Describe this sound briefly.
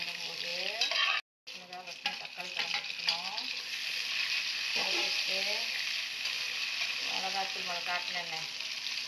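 Vegetables and onions sizzling as they fry in oil in a non-stick pan, stirred and turned with metal tongs. Short squeaky tones that rise and fall come and go over the steady sizzle.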